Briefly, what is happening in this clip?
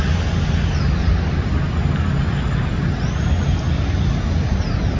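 A motor vehicle's engine rumbling steadily nearby, a low continuous drone with road-traffic noise mixed in.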